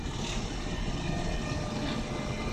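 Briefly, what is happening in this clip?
Volvo P6820C asphalt paver and a dump truck running steadily while the raised truck bed tips asphalt into the paver's hopper, with a faint steady whine and a few sharp knocks.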